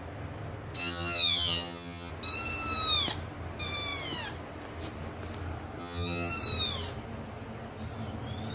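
Kitten meowing: four high, thin meows, each rising and then falling in pitch, the first three close together and the last about six seconds in.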